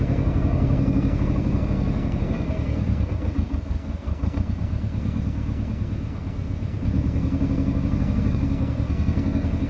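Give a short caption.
Goldoni 933 RS/DT compact tractor's Lombardini 914 diesel engine running steadily.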